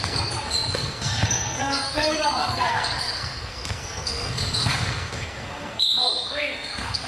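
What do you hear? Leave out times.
Indoor basketball game in a gymnasium: a ball bouncing, short sneaker squeaks on the court, and several players' voices calling out, echoing in the hall.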